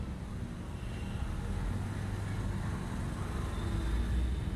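Steady low rumble of motor-vehicle noise, with a hiss-like haze above it, growing slightly louder near the end.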